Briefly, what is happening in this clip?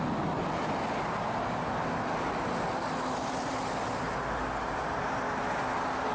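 Jet engines of a twin-engine Airbus A320-family airliner climbing away after takeoff: a loud, steady rushing noise.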